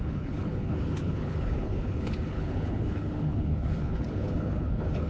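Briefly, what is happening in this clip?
Motorboat engine running steadily under way, with wind and water rushing past.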